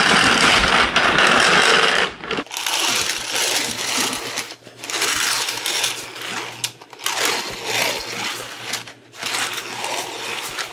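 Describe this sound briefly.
Roller hemming tool being run along the edge of a metal roofing panel, folding over a 3/4-inch hem.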